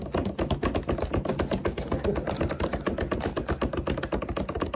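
Gift wrapping being handled and crinkled while a present is unwrapped: a dense, fast, irregular crackle close to the microphone.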